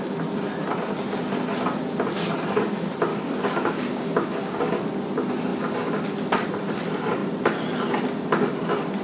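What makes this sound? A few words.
paintbrush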